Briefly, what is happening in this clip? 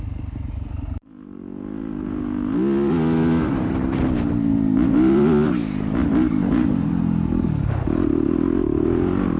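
Dirt bike engine running under way on a gravel trail, revving up and falling back again and again as the rider works the throttle and gears.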